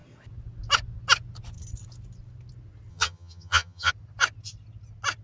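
About eight very short, sharp animal squeaks, irregularly spaced, over a steady low hum.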